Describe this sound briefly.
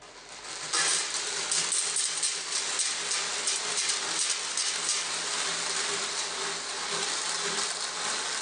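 A long string of beads running off a tabletop under its own weight.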